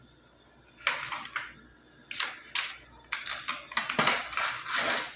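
Dry, pan-roasted banana leaf crackling and rustling in several bursts as it is peeled off a cooked banana ada.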